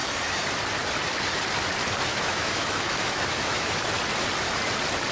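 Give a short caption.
Rushing river water, a steady hiss that slowly grows louder.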